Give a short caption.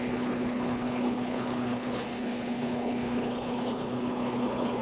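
Harbor Freight chipper shredder's small gas engine catching and revving up to a steady run.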